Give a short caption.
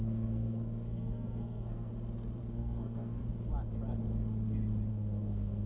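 Toyota Supra A90's turbocharged 3.0-litre straight-six heard from inside the cabin on a track lap. Its pitch climbs and falls as the driver accelerates and brakes.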